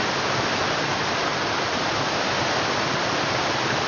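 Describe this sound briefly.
Waterfall cascading over rocks: a steady, even rush of falling water.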